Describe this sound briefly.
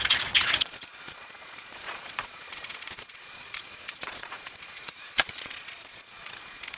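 Krylon Fusion aerosol spray paint hissing and crackling as a PVC pipe frame is sprayed.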